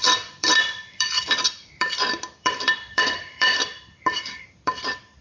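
A spoon scraping and tapping against a china plate, about a dozen short strokes at roughly two a second, each with a brief ringing clink, as chopped garlic is scraped off into a bowl.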